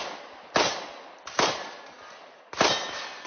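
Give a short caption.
Handgun fired at falling steel plate targets.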